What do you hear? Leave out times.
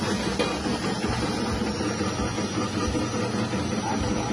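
Electric potato-chip slicing machine running steadily, its 180-watt motor turning the cutting blade with a constant hum as potatoes are fed in and sliced.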